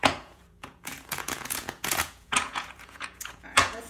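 A deck of tarot cards being shuffled by hand: an irregular run of sharp papery flicks and slaps, some in quick clusters.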